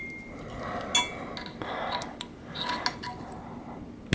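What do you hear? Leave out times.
Split ring pliers and a steel split ring clicking and clinking against a treadmill roller's axle and bearing as the ring is spread and worked over the axle, with a few short metallic rings.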